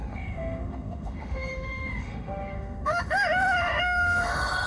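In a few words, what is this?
rooster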